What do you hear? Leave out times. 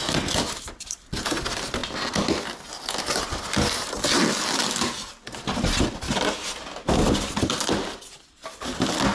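Polystyrene foam packing padding and a cardboard box being handled and worked by hand: irregular rustling, scraping and light knocks.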